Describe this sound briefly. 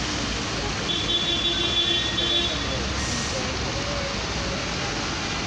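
Flooded city street.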